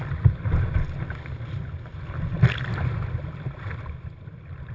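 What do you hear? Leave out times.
Whitewater river rushing and splashing around a kayak, heard close up from the boat's deck, with frequent sharp splashes and knocks.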